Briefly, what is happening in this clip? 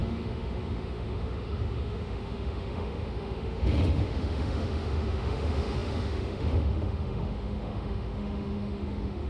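Running sound inside a Seibu 2000 series electric commuter train: steady hum of traction motors and gearing with several tones that slowly fall in pitch, the whole growing gradually quieter.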